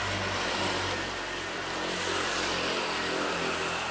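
A motor vehicle passing on the road: a steady engine hum with a rushing noise that builds through the middle and eases off near the end.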